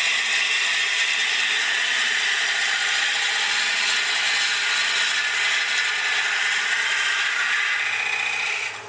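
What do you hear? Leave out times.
A wood lathe runs steadily while a turning tool cuts into a spinning ash bowl blank, roughing out its outside: two long stretches of loud hissing cutting.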